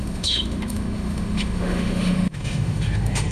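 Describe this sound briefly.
A flock of budgerigars chirping and chattering, many short high chirps overlapping.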